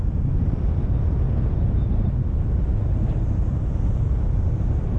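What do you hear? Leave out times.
Steady low rumble of a car on the move: wind buffeting the microphone together with road noise.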